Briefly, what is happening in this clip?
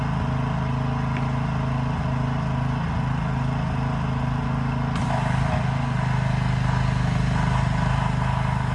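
Small-engine pressure washer running steadily.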